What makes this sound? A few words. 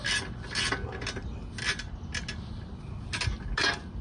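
ratchet wrench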